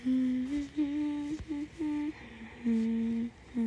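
A young woman humming a simple tune to herself: a few held notes in short phrases, with brief pauses between them.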